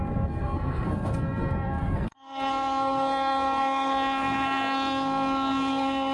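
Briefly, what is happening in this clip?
Ship's horn sounding one long steady blast at a single pitch.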